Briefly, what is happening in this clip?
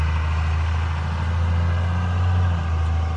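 Truck engine running close by with a steady low drone.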